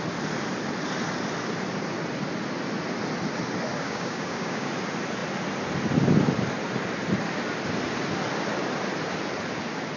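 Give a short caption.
Ocean surf washing up the beach, a steady rush of breaking waves and foaming water.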